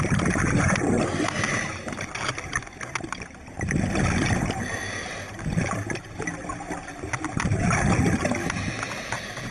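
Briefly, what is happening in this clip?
Scuba diver breathing underwater through a regulator.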